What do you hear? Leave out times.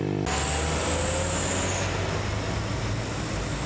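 Diesel truck engines labouring uphill.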